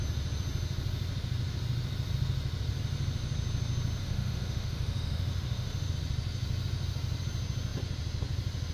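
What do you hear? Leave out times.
Steady mechanical running noise: a loud low hum with a thin, constant high whine over it, unbroken throughout.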